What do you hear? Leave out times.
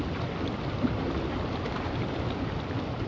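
River rapids rushing steadily over rocks and around a person sitting in the current.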